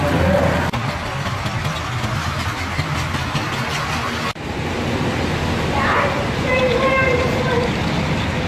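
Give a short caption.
Indistinct background voices over a steady low hum in a large room.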